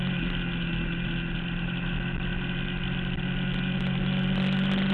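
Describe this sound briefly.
Sport motorcycle engine heard from an onboard camera at speed.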